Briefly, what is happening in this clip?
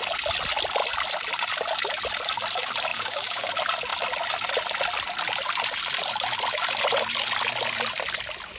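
Water trickling and dripping off a rock ledge into a hot spring pool, many small splashes running together into a steady patter.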